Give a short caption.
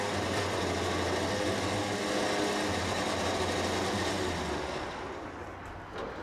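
Truck's winch running, paying its cable out, a steady mechanical hum that starts suddenly.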